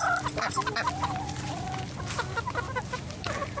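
Hens clucking quietly: a few short clucks and a thin, wavering drawn-out call.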